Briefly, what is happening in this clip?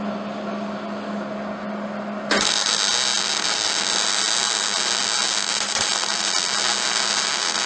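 MIG welder arc on mild steel.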